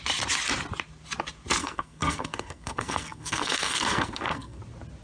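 Paper instruction manual rustling and crinkling as it is handled and flipped over, in a string of short crackly rustles, busiest about four seconds in.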